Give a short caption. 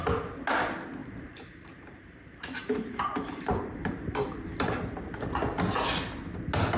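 Screwdriver working the screws of an iRobot 960 robot vacuum's plastic housing: irregular sharp clicks, taps and knocks of metal on plastic.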